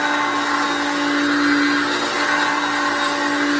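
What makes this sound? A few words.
vacuum cleaner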